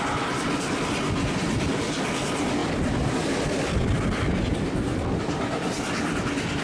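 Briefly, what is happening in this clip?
Steam-hauled train running at speed, heard from aboard: a loud, steady rush of running and rail noise with clattering wheels over the track.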